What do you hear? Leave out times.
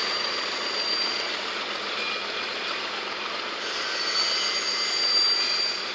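Freight cars rolling past on steel rails with a steady rolling rattle of wheels and flatcars.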